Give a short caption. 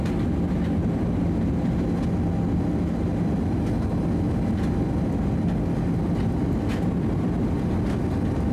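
Cabin noise inside an Airbus A319 on approach: the steady hum of its jet engines and rushing airflow, a dense low drone with a faint steady whine over it.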